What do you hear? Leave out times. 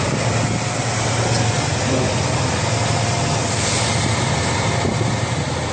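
Diesel engine of an eight-wheeled off-road expedition truck running steadily as the truck crawls over rough, broken ground. There is a low drone with a wavering whine above it, and a few short hisses.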